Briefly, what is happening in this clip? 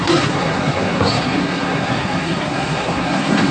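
A vehicle engine idling steadily, with two sharp clicks.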